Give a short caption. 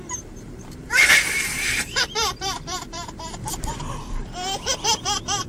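Toddler laughing.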